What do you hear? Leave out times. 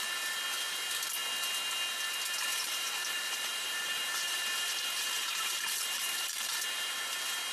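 Cardboard and plastic packaging being handled and pulled off a new road bike's frame.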